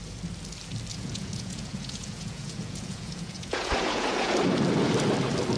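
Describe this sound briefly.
Thunderstorm.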